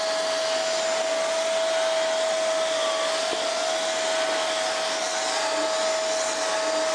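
Vacuum cleaner running steadily with a constant high whine, its nozzle being drawn over a cat's fur.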